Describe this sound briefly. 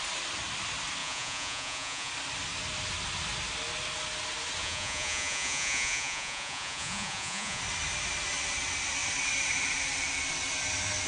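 Steady factory machinery noise: a continuous hiss with a faint hum underneath.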